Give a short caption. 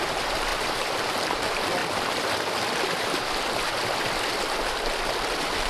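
Stream water rushing, a steady unbroken wash of sound.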